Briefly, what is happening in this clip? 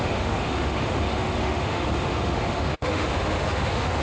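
Diesel railcar idling at a station platform: a steady engine hum.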